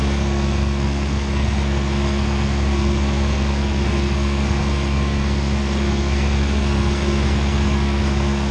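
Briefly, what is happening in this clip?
Cessna 172R's four-cylinder Lycoming piston engine and propeller running steadily in flight, heard inside the cabin: an unbroken hum of several held tones over a constant rush.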